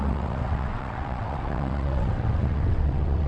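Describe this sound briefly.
Steady rushing noise of wind on the microphone and road noise while riding.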